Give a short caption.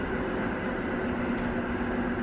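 Newag 14WE electric multiple unit running at speed, heard from inside the passenger car: a steady rumble of wheels and running gear under a hum of several held tones.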